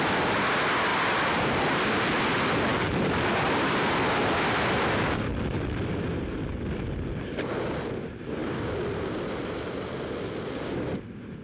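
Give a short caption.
Freefall wind rushing loudly and steadily over the microphone.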